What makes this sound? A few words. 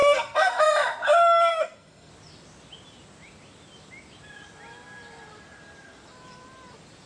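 rooster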